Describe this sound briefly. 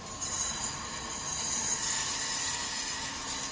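Kitchen knife blade ground against a rotating sharpening wheel in repeated passes.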